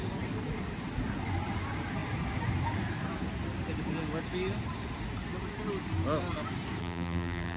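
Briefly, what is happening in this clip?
Steady rush of water through a river-rapids raft ride's channel, with distant voices and a few short bird calls over it.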